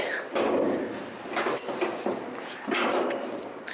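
Wind buffeting the microphone, with a few irregular knocks and rattles as the steel hood of an early-1960s Chevrolet pickup is pulled at its stuck latch.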